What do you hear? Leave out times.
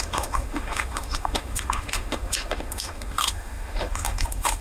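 Close-up biting and chewing of a chocolate-and-nut coated ice cream bar, the crisp coating cracking and crunching in many quick, sharp crackles, over a steady low hum.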